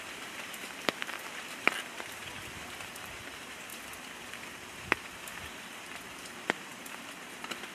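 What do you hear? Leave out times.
Steady rain with scattered sharp drip ticks.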